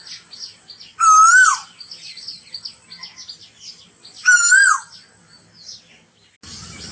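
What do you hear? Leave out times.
Bird calls.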